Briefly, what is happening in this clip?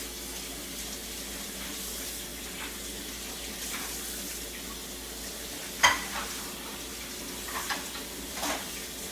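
Dishes and cups clinking and clattering as they are loaded into a dishwasher's wire racks, in irregular bursts over a steady hum.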